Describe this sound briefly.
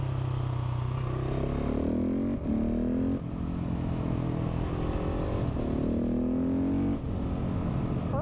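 KTM 690 SMC R supermoto's single-cylinder engine heard from onboard while riding.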